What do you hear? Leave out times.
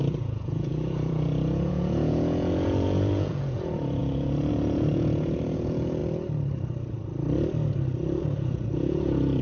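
A vehicle's engine running under way, its pitch climbing slowly and dropping back several times, as when accelerating through the gears.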